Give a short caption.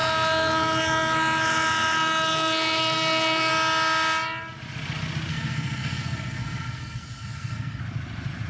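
Transnet Class 35 diesel locomotives approaching and passing a level crossing.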